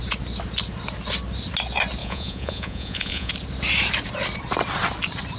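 Close-up eating sounds: a person chewing cooked duck meat and pulling it off the bone with the fingers, with many short wet mouth clicks and smacks, the sharpest about two seconds in.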